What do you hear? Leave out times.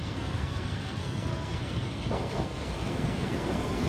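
Looping thrill ride running, a steady rumble with wind on the microphone, and faint distant voices of riders and the crowd.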